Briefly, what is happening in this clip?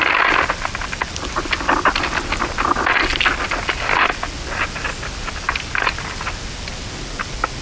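Close-up irregular crunching and cracking as a male northern cardinal husks sunflower seeds and shuffles in the snow, in short clusters of clicks.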